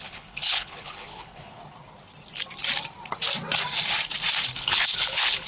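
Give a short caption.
Hand squeezing and working stiff, crumbly maida-flour dough for mathri.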